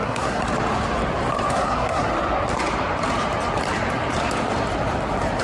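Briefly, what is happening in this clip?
Pickleball paddles striking a hard plastic ball, many short sharp pops scattered through, some from the rally at hand and others from neighbouring courts, over a steady background of many people's voices.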